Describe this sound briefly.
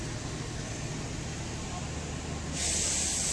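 Diesel generator set in a passenger train's power van running with a steady low hum.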